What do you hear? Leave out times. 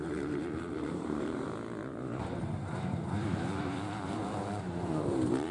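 Motocross motorcycle engine revving hard, its pitch rising and falling with the throttle and gear changes.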